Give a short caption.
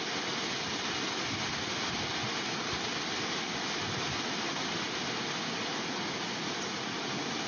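Steady, even hiss of background noise with no distinct calls, knocks or other events.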